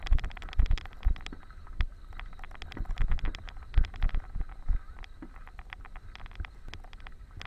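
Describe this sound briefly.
Crunching footsteps of a group walking on a gravel road, with irregular clicks and knocks coming in clusters.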